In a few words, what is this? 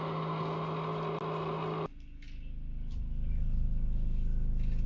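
boat engine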